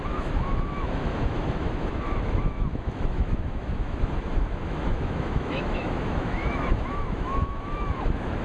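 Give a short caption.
Steady wash of ocean surf with wind buffeting the microphone, and a few short voice sounds now and then.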